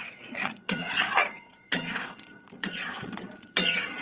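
A spoon stirring whole potatoes in thick curry in a metal pan: a scraping knock about once a second, the pan ringing briefly after each stroke.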